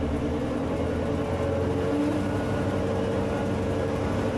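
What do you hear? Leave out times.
Nissan 6x6 logging truck's V8 engine running steadily, heard from inside the cab, its note shifting a few times.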